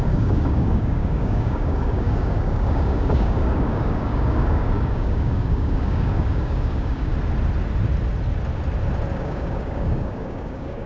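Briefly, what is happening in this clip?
City avenue traffic noise.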